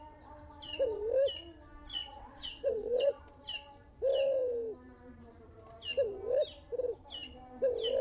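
Kelantan-type spotted dove in breeding condition cooing over and over, a low coo phrase every second or two, one of them longer about four and a half seconds in. Rapid high chirps of other birds run alongside, about two a second.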